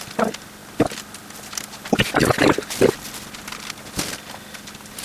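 Mashed sweet potato squelching out of a plastic piping bag as it is squeezed into small dollops, a handful of short wet squelches with the bag rustling.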